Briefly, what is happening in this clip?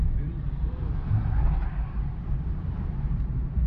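Road noise inside a car cruising on a highway: a steady low rumble of engine and tyres, with a few brief swells of higher-pitched noise.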